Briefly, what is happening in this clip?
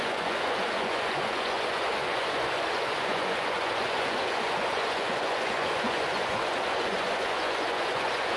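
Water flowing in a small ditch, a steady, unbroken babbling rush.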